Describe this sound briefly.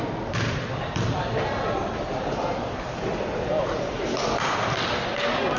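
A basketball bouncing on a sports hall floor.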